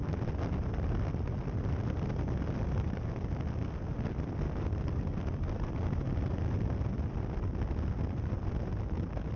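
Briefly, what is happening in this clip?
Steady wind rush buffeting the microphone of a Kawasaki motorcycle cruising on the open road, with the bike's engine and tyre drone underneath.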